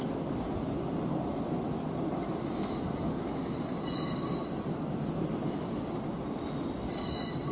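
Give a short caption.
Electric multiple-unit trains running slowly over curved track and points.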